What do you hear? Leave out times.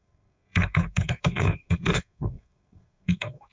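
Typing on a computer keyboard.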